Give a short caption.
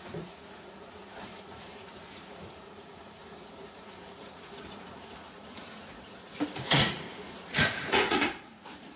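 A metal spatula scraping lightly in an aluminium pot over a steady low hiss.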